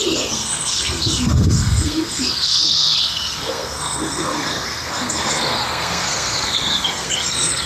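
Several songbirds chirping and trilling, with short high notes throughout and two longer trills. A brief low rumble about a second in is the loudest sound.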